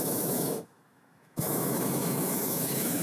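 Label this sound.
balloon burner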